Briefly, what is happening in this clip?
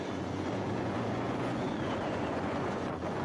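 Wind rushing over the microphone on a moving motorbike.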